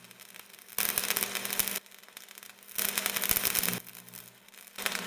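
Electrical static and buzzing hum pulsing on and off in a steady rhythm: about one second of loud crackling buzz, then about a second of quieter hiss, repeating.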